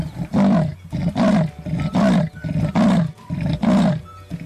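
Leopard's sawing call: a loud series of harsh, rasping grunts a little under a second apart, each strong stroke followed by a softer one.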